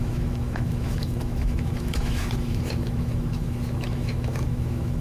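Plastic juice bottle handled while its screw cap is twisted open: a scattering of small clicks and crackles over a steady low hum.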